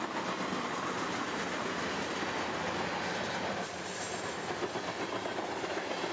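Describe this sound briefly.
Freight cars of a manifest train rolling past close by: a loud, steady noise of steel wheels on rail, unbroken throughout.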